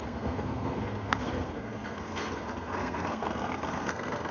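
Muscle-car engines idling at warm-up, a steady low rumble, with a single sharp click a little under one and a half seconds in.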